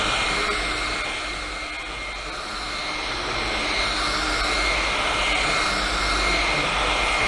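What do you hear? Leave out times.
Handheld electric polisher running steadily with its foam pad working compound over a car door's painted panel, a continuous motor whine over a rushing hiss. This is the compounding stage that takes out sanding marks and levels the paint texture.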